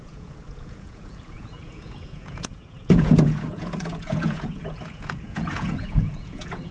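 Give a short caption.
Handling noise in a small fishing boat as a bream is landed and unhooked: scattered clicks, knocks and rattles against the boat.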